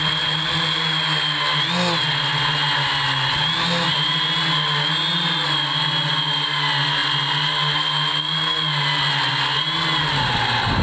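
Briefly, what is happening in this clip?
Hexacopter's brushless motors and propellers whirring steadily in flight, the pitch wavering slightly.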